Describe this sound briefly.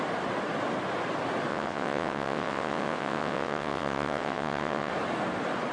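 Steady rush of a river flowing over rocks.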